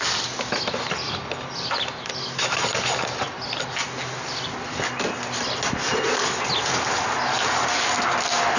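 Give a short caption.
A small knife slitting packing tape on a cardboard shipping box, with scattered clicks and scrapes of the cardboard.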